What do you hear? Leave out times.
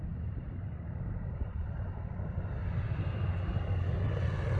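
Small single-engine propeller plane flying low past.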